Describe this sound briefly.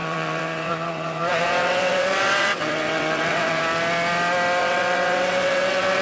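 Spec Racer Ford's four-cylinder engine at racing speed, heard from the open cockpit: the engine note rises under full throttle with sudden drops at upshifts.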